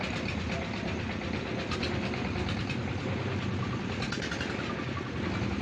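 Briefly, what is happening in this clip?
Single-cylinder diesel engine of a công nông (Vietnamese two-wheel-tractor farm truck) running steadily as the truck is driven, with an even, rapid firing beat.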